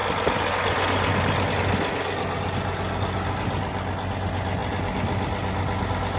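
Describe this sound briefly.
Cat Challenger MT865 tracked tractor's C16 six-cylinder diesel engine idling steadily.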